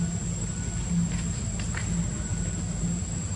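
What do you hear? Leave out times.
Steady high-pitched drone of insects such as crickets or cicadas, with a few faint ticks scattered through it.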